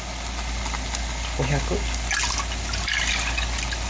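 Milk being poured from a glass measuring cup into a saucepan: short splashing pours about two and three seconds in, ending in drips. A steady low hum runs underneath.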